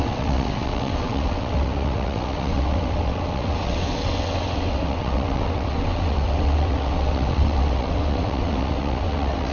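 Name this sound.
rumble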